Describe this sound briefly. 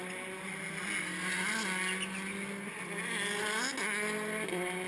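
Rallycross race car engines running hard on the track, their pitch climbing and dropping again and again with acceleration and gear changes.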